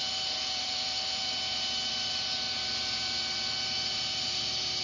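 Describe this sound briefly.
Shop-built wooden table saw running with a steady whine, its spinning blade cutting through a wooden board.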